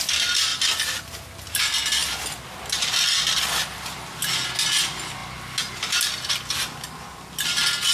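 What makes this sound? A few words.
tree climbing device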